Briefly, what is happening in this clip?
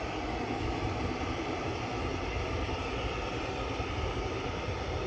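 G scale model freight train running along an elevated garden-railway track, a steady rumble of the diesel locomotive and its hopper cars rolling on the rails.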